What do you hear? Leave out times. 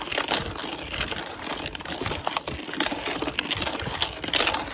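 Continuous rustling and crackling from someone walking through tall dry grass, with hoodie fabric brushing close to the phone's microphone.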